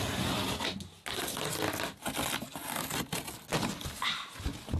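Packaging being handled and torn open: irregular crinkling and tearing of plastic or paper wrapping.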